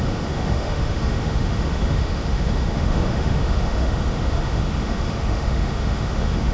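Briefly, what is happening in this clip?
Triumph Tiger 1050's three-cylinder engine running at a steady cruise, heard from the moving motorcycle under a heavy rush of wind and road noise.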